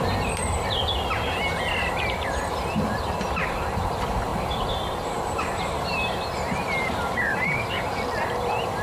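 Small birds singing and chirping in short, repeated phrases over a steady outdoor background hiss, with a few faint clicks.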